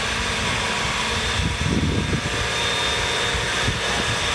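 Range Rover Velar's engine running under load as the SUV crawls across an alternating ramp, with a louder low rumble about two seconds in.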